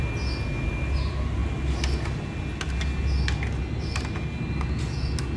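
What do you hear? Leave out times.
Sharp clicks from front-panel buttons on a Marantz CM6200 CD/MD combination deck.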